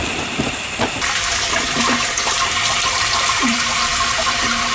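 Rainwater pouring and splashing steadily. It starts abruptly about a second in.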